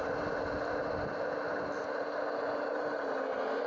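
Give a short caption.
Radio-controlled model vehicle running: a steady drive hum with a constant tone that dips slightly now and then, and a rattly, scraping noise over it.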